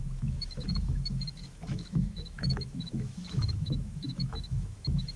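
Jet ski engine idling with a steady low hum, water slapping against the hull in irregular knocks, and a scattering of short, high-pitched ticks.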